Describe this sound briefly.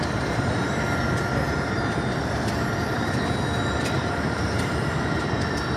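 Drive motors of giant motorised retractable canopy umbrellas running as the canopies slowly unfold: a steady mechanical hum with faint high whines over it and a few faint clicks.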